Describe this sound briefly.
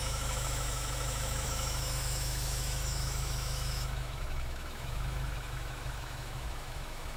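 MINI four-cylinder petrol engine idling roughly, with dual oil catch cans fitted in its crankcase ventilation. A steady low engine hum.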